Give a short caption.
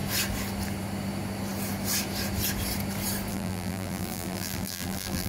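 A kitchen knife slicing raw meat against a plastic cutting board: short scraping strokes, some in quick pairs or threes, over a steady low hum.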